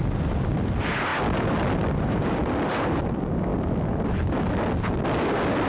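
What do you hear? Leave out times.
Loud rush of freefall wind buffeting an action camera's microphone.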